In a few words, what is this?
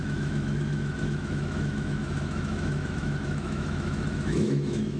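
motorcycle engine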